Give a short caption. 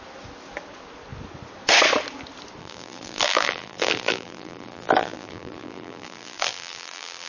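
Hand-forged double-bitted axe chopping into a coconut and the wooden block under it: about eight sharp cracking chops at uneven intervals.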